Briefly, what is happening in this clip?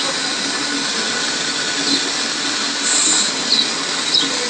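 Soft steady sizzling of melted fat bubbling in mushroom caps on the hot iron top of a dung-fired stove.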